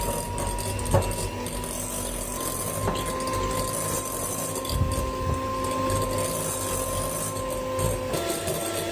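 Electric kitchen mixer running steadily with a motor whine. Its pitch steps up about two and a half seconds in and changes again near the end.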